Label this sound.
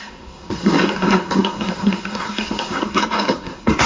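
whimpering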